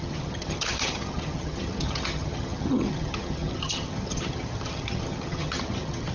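Potato chips crunching as a person bites and chews them: a few sharp, separate crunches scattered through a quiet stretch.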